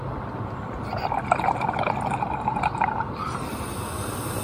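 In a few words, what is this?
bong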